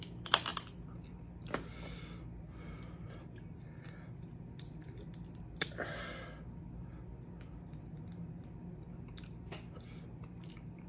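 A person eating a seafood boil: chewing and mouth sounds with scattered sharp clicks, the loudest about half a second in and about five and a half seconds in.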